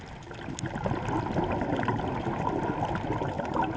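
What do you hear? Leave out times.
Scuba diver breathing through a regulator underwater.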